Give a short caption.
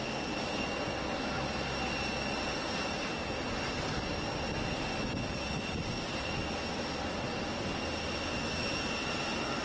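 Boeing 767-300ER's twin turbofan engines running as the airliner rolls out after landing: a steady rush with a high whine over it.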